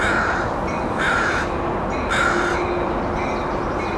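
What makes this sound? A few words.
crow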